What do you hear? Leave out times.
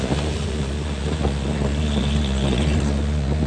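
Vehicle engine running steadily while moving along a road, with wind buffeting the microphone.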